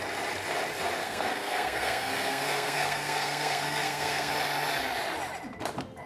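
A Thermomix food processor blending strawberries, crushed ice, yogurt and juice at high speed, a loud grinding motor noise that stops suddenly near the end. Two sharp clicks follow right after.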